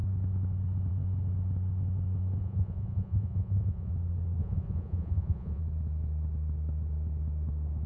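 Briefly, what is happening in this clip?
Yamaha Tracer 900 GT's inline-three engine running loud through a titanium Akrapovic exhaust under riding. The revs dip and climb a few times with a brief break for a gear change.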